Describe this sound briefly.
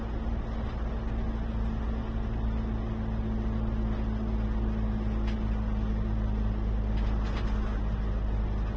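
Alexander Dennis Enviro 500 MMC double-decker bus cruising through a road tunnel, heard from inside the cabin: a steady engine hum over road and tunnel noise.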